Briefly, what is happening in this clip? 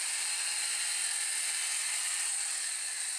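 Electric shearing clippers running steadily as they cut through a llama's fleece.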